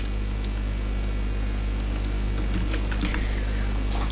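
A few computer keyboard and mouse clicks, most of them in the last second and a half, over a steady low electrical hum.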